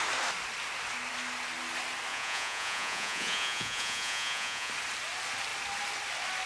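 Theatre audience applauding steadily after a flamenco guitar concert number, a little louder for the first half second.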